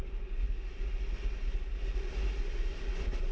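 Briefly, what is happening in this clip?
Vehicle driving at speed: a steady engine and road drone over a heavy low rumble.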